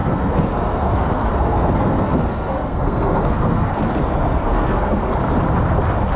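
Steady wind rumble buffeting the onboard camera's microphone, mixed with water rushing along a Formula 18 catamaran's hull as it sails at speed.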